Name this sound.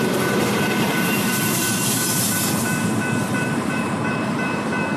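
train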